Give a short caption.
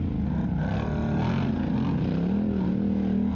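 Racing 4x4 ATV engine under hard throttle.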